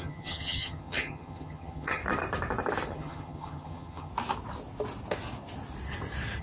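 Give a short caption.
Short hissing bursts of an aerosol WD-40 spray can.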